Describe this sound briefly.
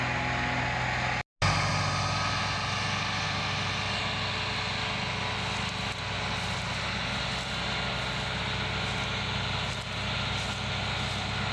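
Diesel tractor engines running steadily under heavy load as they haul an overloaded sugarcane trolley.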